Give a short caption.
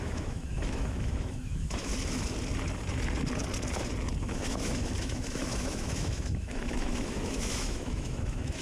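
Trek Remedy full-suspension mountain bike descending a rough downhill trail: wind buffeting the microphone over tyre rumble, with the bike rattling and clacking over rocks and roots.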